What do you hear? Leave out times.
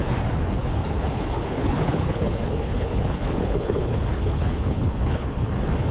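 Train running at speed: a steady loud rumble of wheels on the rails with wind buffeting.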